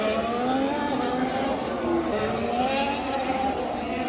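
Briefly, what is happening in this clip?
Formula 1 cars lapping the circuit, one after another, their engine notes rising and falling over and over as they brake, shift and accelerate through the corners, often several at once.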